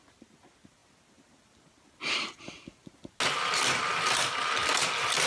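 Motorized toy car loop track set running: a steady whir with a sharp clack about twice a second as cars go through the booster. It starts suddenly a little past halfway, after near silence.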